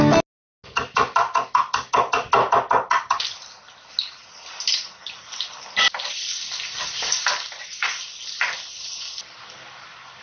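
Eggplant slices frying in hot oil: a steady sizzle with scattered crackles that cuts off suddenly near the end. Before it comes a quick run of about a dozen sharp clicks and pops, several a second.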